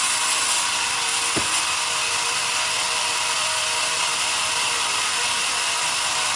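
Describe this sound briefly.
Band sawmill running steadily as its blade saws through a young pine log.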